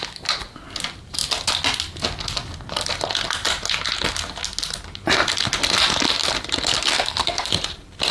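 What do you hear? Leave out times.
Foil wrapper of a 1990 Leaf Series 2 baseball card pack crinkling and tearing as it is peeled open by hand. The rustling comes and goes unevenly.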